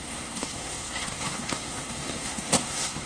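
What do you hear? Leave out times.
Steps of a person and a dog on frosty ground: irregular short crunching sounds, with a few brief voice-like sounds in between.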